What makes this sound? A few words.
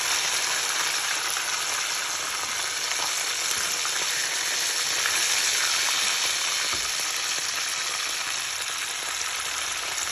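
frying fish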